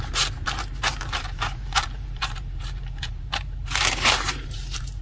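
Fabric being handled and loose threads pulled from its edge to fray it: faint, irregular small scratches and rustles, with a longer rustle about three and a half seconds in.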